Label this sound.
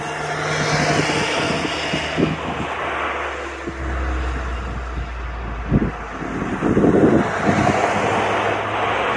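jet aircraft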